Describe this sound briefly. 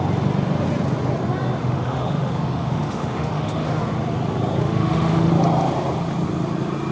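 Background voices of people talking over a steady low vehicle hum.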